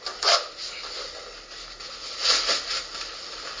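Fabric of a Kelty Redwing 50 backpack and a first-aid pouch rustling and scraping as they are handled, in a short burst about half a second in and a longer one around two and a half seconds in, as the pouch is slid back onto the pack.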